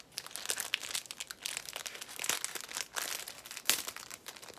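Packaging crinkling and crackling in the hands as it is handled and opened: quick, irregular crackles throughout, with a louder one about four seconds in.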